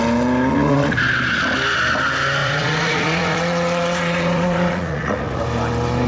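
Renault 5 Turbo rally car's turbocharged four-cylinder engine under hard acceleration as it passes and pulls away. The revs climb, then drop with a gear change and a burst of hiss about a second in. The engine then pulls steadily, eases off a little over four and a half seconds in, and climbs again near the end.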